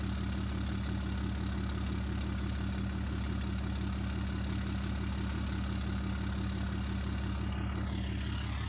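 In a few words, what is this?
diesel engine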